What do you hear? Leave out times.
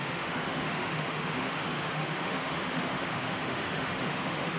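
Steady room tone: an even hiss with a faint low hum, unchanging throughout, with no distinct events.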